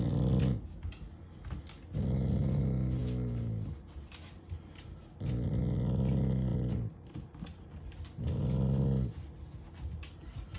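Black Shiba Inu growling in five low rumbling bouts, each about one to two seconds long with short pauses between, while being patted on the head. It is a playful growl, not an angry one.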